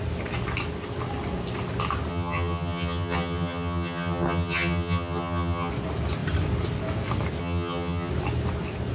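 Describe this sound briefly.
Eating at a table: scattered clicks and taps of a metal spoon on a plastic plate and of a plastic cup being handled, with chewing.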